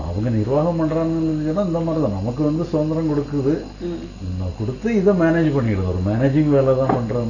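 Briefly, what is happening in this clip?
A man's voice.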